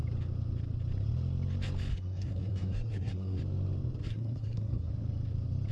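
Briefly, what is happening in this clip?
Off-road buggy engine running while driving.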